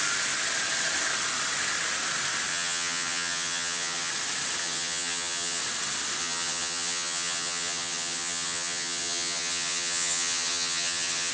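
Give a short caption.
Märklin H0 model trains running on stamped-steel M-track.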